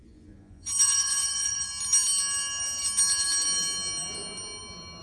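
A handled set of three altar bells (Sanctus bells) shaken in three short rings about a second apart, starting about a second in, then left to ring out and fade. This is the three-ring pattern of the third ringing at Mass.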